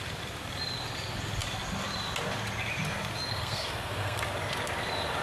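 Outdoor ambience of insects with short high chirps over a low steady hum, and two sharp clicks about a second and a half and two and a half seconds in.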